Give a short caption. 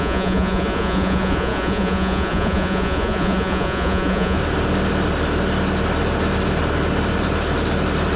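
Heavy diesel engine idling steadily.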